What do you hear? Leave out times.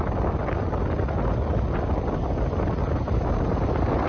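Wind rushing over the microphone of a moving motorcycle, mixed with engine and road noise at riding speed, with a few surges.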